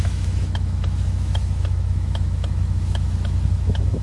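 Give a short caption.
Car engine idling steadily, a constant low hum.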